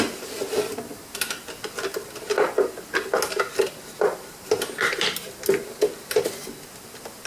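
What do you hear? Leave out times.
Irregular plastic clicks and knocks as the main brush housing of a Roborock robot vacuum is worked into place, its corners pushed under the retaining protrusions.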